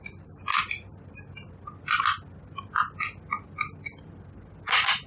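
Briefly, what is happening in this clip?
Irregular sharp clicks and small cracks of a plastic spatula scraping and prying pressed eyeshadow out of a plastic palette over slime, with handling of a plastic glitter bag.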